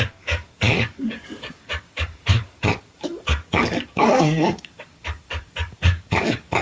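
Quick breathy huffs repeating irregularly, about two or three a second, a few with a short voiced edge: an animal panting.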